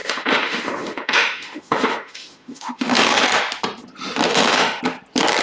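A deck of Lenormand cards being shuffled by hand, the two halves pushed and riffled together in a series of short rustling bursts, loudest about two and a half seconds in.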